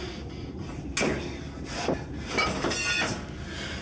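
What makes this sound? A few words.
scuffle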